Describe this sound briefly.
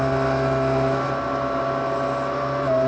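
Case 580C backhoe engine running steadily, heard from the operator's seat, with the hydraulics under load as the boom is worked.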